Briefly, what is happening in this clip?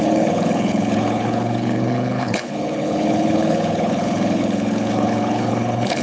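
2020 C8 Corvette's 6.2-litre V8 on a chassis dyno, running through straight pipes with no cats and no stock muffler.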